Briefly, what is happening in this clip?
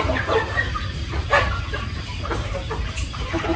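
A flock of chickens clucking and calling, many short calls overlapping.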